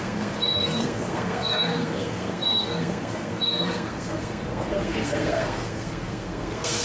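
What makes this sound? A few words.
beeps and hiss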